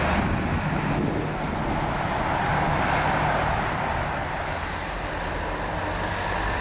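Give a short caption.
Diesel heavy trucks, a Scania 3-series and a Volvo FH, running and driving slowly past across a terminal yard, with a steady engine hum and drivetrain noise.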